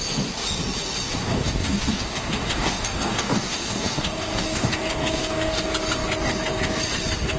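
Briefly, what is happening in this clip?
Passenger train running at speed, heard from an open coach door: wheels clattering over rail joints amid a steady rush of wind and rumble.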